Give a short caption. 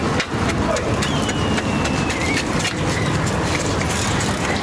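A steady motor drone runs throughout, with many small clicks and scrapes from a hand trowel digging into hard, dry potting soil in clay pots.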